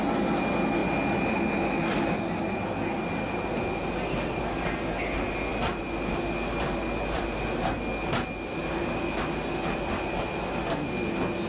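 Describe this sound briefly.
Steady whine and rumble of jet aircraft and ground equipment on an airport apron, with wind buffeting the microphone.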